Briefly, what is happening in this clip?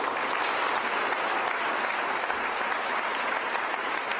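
Audience of students applauding, a loud ovation that breaks out all at once and holds steady.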